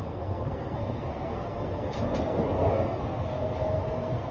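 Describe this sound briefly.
Yokohama Municipal Subway 3000A train running, heard from inside the car: a Mitsubishi GTO-VVVF traction motor whine rising slowly in pitch as the train gathers speed, over a steady wheel-on-rail rumble with occasional clicks from the track.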